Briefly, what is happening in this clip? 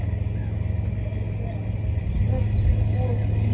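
An engine idling steadily with a low, even hum.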